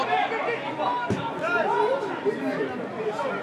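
Many voices calling and chattering over each other, players and spectators at a football match, with a single thud about a second in.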